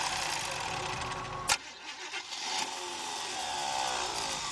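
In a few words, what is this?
starter motor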